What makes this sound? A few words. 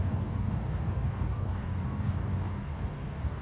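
vehicle engine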